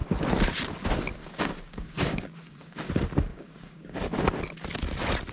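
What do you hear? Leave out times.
Footsteps in fresh snow, irregular steps pushing through snow-covered brush.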